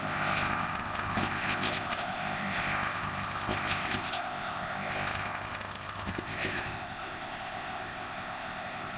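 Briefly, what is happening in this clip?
Massey Ferguson 260 Turbo tractor's diesel engine straining with its rear wheels dug into sand under a loaded trolley.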